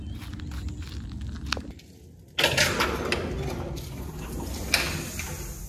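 Footsteps on a gravel path. About two and a half seconds in, a door opens into a small cinder-block room, and a louder steady rushing noise with a few knocks follows inside.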